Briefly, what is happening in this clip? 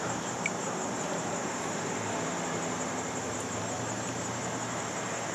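Steady insect chorus: a high, finely pulsing trill that holds one pitch throughout, over a soft background hiss.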